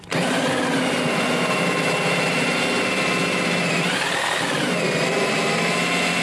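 Cordless drill running a hole saw through a wooden floor joist, its motor whining steadily at full speed after a few short knocks as it starts. About three and a half seconds in, the pitch sags and then recovers as the saw bogs under load.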